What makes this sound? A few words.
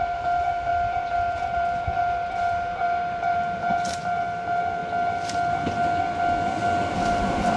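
level crossing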